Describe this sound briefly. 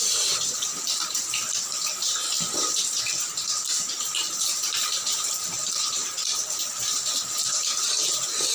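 Close-miked wet chewing and mouth sounds of someone eating rice by hand, with fingers squishing and mixing rice on a steel plate. Many small sharp clicks and smacks come irregularly throughout, over a faint steady high tone.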